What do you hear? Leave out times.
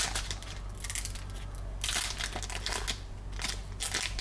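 Foil wrapper of a Panini Donruss Optic basketball card pack crinkling and tearing as it is opened. It makes a run of irregular sharp crackles.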